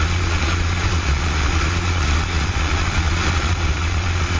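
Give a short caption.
Cessna 172 single-engine propeller plane in flight: its piston engine and propeller drone steadily and evenly, picked up by a camera mounted outside the cabin on the fuselage.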